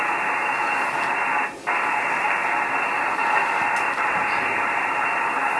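Steady hiss and static from a shortwave receiver tuned to single sideband on the 20-metre band, with a brief dropout about one and a half seconds in.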